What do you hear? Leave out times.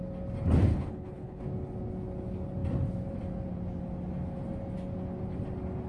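MAZ-215 articulated city bus heard from inside.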